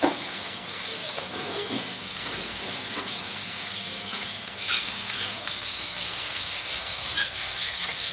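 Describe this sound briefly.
Arduino quadruped spider robot walking: a steady whirring rasp from its leg servos, with scattered light clicks of its feet on the tile floor.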